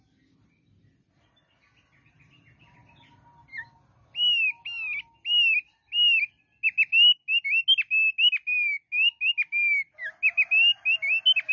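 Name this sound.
songbird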